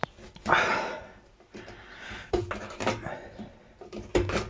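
Scissors blade scraping round the edge of a freshly drilled hole in a plastic water tank, taking off the burr, in short rasping strokes mixed with a few clicks and knocks.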